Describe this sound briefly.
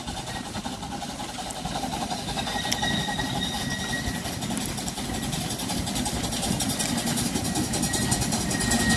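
Severn Lamb 15-inch gauge steam locomotive running towards the listener with its coaches, a low rumble that grows steadily louder as it nears.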